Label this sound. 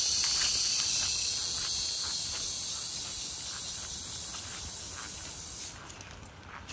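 cicada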